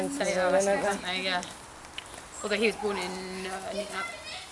Efford Walk One: About the fort sheds and fairground families - About the fort sheds and fairground families
Plymouth, UK, 14 September, 18:35